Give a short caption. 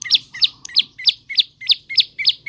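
Prenjak lumut songbird singing.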